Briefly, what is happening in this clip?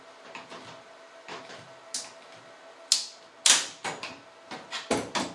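Irregular knocks, clicks and clanks of hand work on metal electrical conduit and its fittings.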